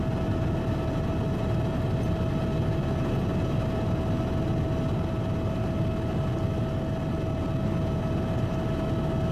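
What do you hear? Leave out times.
Helicopter in flight, heard from on board: steady engine and rotor noise with a constant whine over it.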